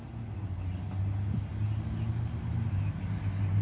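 Steady low rumble of road traffic in a city, with a few faint chirps from small birds. It cuts off suddenly near the end.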